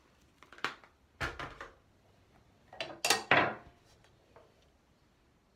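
Makeup tools being handled: small hard objects clattering in three short bursts, the loudest about three seconds in.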